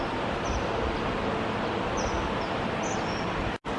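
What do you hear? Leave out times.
Steady rush of flowing stream water.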